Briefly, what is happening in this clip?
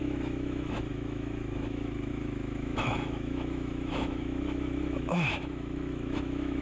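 Motorcycle engine running steadily at low speed, with a few sharp knocks along the way.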